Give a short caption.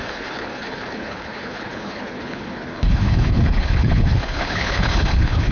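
Wind blowing over an outdoor microphone.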